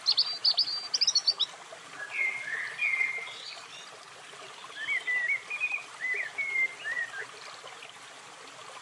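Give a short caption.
European robin singing.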